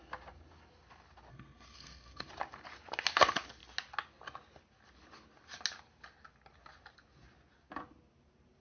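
Hot Wheels blister pack being torn open by hand: the clear plastic bubble and cardboard backing crackle and crinkle in a run of sharp clicks, loudest about three and a half seconds in. A light knock near the end as the empty packaging is set down on the table.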